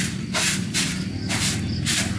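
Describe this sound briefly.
A hand stirring and lifting live Asian swamp eels in a plastic bucket with a little water.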